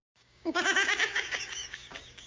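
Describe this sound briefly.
A person laughing in quick, high-pitched bursts of 'ha-ha' pulses, in three bouts with short pauses between them.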